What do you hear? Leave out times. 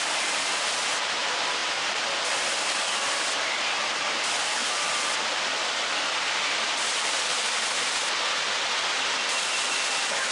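Steady rushing of a small waterfall: an even hiss of falling water that does not change.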